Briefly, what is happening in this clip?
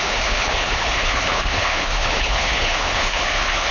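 Storm-force wind blowing hard around a slowly moving car and buffeting the microphone: a loud, steady rush of noise over a deep, uneven rumble.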